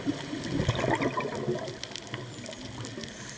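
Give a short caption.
A scuba diver breathing through a regulator, heard underwater.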